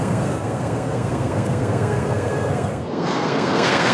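Inside the cabin of a Bentley Bentayga running at its limited top speed of about 260 km/h: a steady low drone of the twin-turbo W12 engine, tyres and wind. About three seconds in it gives way to a wider, hissier rush as the car is heard from outside.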